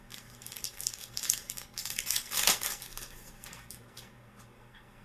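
Foil trading-card pack crinkling as it is handled and opened. The crinkling thins out after about four seconds to a few light clicks as the cards come out.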